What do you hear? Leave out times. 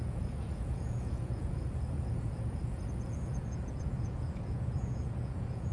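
Outdoor background: a steady low rumble.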